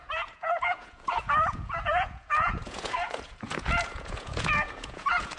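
Rabbit-hunting dogs giving short, high-pitched yelping barks, about two a second at first and then more spaced out, typical of dogs hot on a rabbit. Brush rustles and crunches under them.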